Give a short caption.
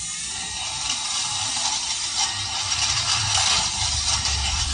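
10 mm metal balls rolling along the copper-wire tracks of a marble machine, a steady rolling hiss dotted with many sharp metallic clicks as the balls drop and strike the wire and one another.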